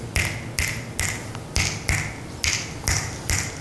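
A man snapping his fingers about eight times in an uneven, swung rhythm, roughly two snaps a second.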